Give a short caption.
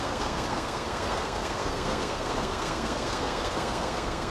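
Steady rain falling on city streets: an even hiss with faint scattered ticks of drops.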